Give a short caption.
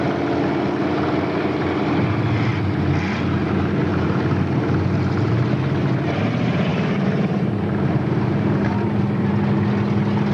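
Stock car engines running at low speed, a steady drone.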